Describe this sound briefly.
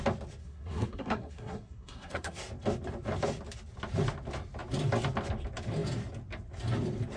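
Handling noise from taped-together hydraulic steering hoses being fed by hand through a hole in a boat's deck.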